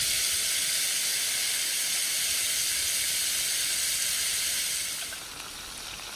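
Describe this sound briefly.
Sausage, shrimp and vegetable skewers sizzling in a hot cast-iron grill pan.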